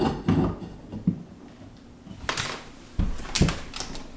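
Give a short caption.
Irregular knocks, clicks and clatter of the metal tube base of an egg swing chair stand being handled and fitted on a hardwood floor, with a few louder knocks spread through.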